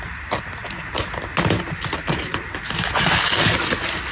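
Paper banknotes being handled: light clicks and crinkles from a clear plastic binder pocket, then a stack of bills rustling as they are pulled out and fanned for counting, loudest about three and a half seconds in.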